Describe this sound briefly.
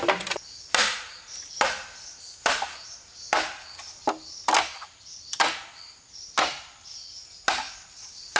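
Machete chopping into a bamboo pole.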